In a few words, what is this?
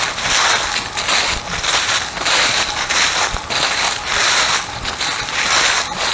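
footsteps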